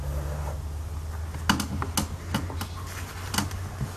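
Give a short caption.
Scattered, irregular clicks and taps of things being handled on a desk beside a laptop, over a steady low hum.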